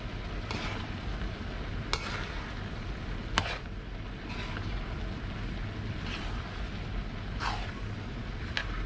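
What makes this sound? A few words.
stir-frying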